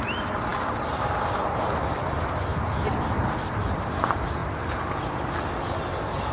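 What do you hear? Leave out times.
Insects calling steadily in one high, continuous tone.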